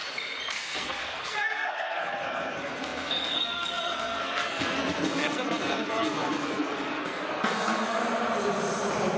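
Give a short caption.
Indoor field hockey in play in a sports hall: repeated sharp knocks of hockey sticks striking the ball and the ball hitting the wooden floor and boards, scattered irregularly, with players shouting to each other.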